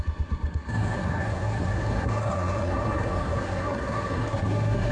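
Motorcycle engine idling with a quick even pulse, about ten beats a second; about half a second in it gives way to the steady sound of riding along, a low engine rumble with wind hiss and a constant high whine.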